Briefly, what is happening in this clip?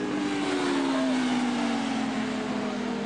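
Sportbike engines at high revs on a race track, the pitch climbing through each gear and dropping sharply at the shifts as the bikes pass, one run after another.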